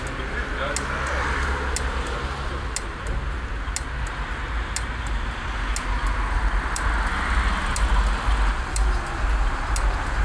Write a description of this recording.
nachmittags an ampelanlage - stereophones klicken im strassenverkehr, soundmap nrw - social ambiences - sound in public spaces - in & outdoor nearfield recordings